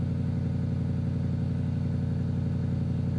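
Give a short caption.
2008 Range Rover Sport Supercharged's supercharged V8 starting from cold through its stock exhaust.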